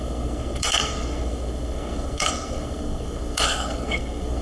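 Metal spoon clinking lightly against a small ceramic cup while stirring dressing. There is a quick double click about a second in, then single clicks every second or so, over a faint low hum.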